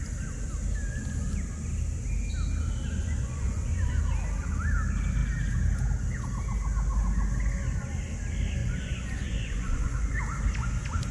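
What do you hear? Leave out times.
Outdoor ambience of many birds chirping and trilling in short rising and falling calls, over a steady high hiss and a low rumble.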